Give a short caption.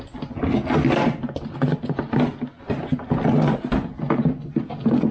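Plastic windshield washer fluid tank being worked loose and pulled out from behind a car's front bumper.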